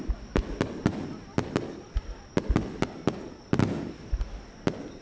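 Star mine fireworks barrage: aerial shells bursting in quick, irregular succession, several sharp bangs a second over a continuous low rumble.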